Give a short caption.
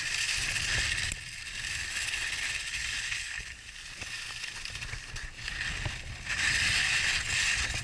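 Skis scraping and hissing over packed snow during a downhill run, with wind rumbling on the microphone.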